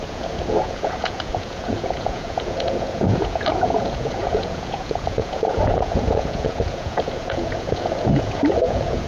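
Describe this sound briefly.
Muffled underwater sound picked up by a submerged camera: water sloshing and gurgling.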